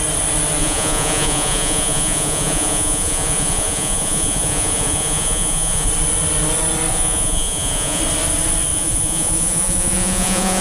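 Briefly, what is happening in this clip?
Large hexacopter drone (DJI S900) flying and hovering, its motors and propellers making a loud steady hum of several pitches that slowly waver as it moves.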